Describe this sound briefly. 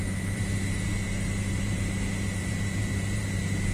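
Steady drone of power-plant ash-handling machinery: a low hum under a hiss.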